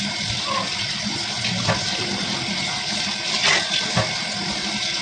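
Leaves being handled and dropped into a steel bowl: a few light clicks and rustles, with one sharper click about three and a half seconds in, over a steady low hiss.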